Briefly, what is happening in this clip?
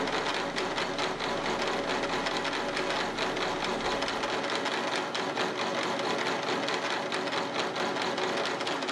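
Milling machine spindle running with a 60-degree included-angle cutter milling a 10-24 thread into a slowly turning 3/16-inch drill rod blank, driven by the CNC 4th axis: a steady, loud mechanical whir.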